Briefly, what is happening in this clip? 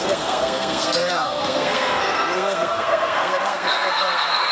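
A handball bouncing on a sports hall's wooden court during play, under overlapping shouts and calls from players and spectators.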